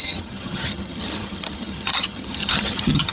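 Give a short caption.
Handling clatter of tools on a concrete step: an angle grinder being picked up and metal ratchets moved about, giving scattered clicks and knocks.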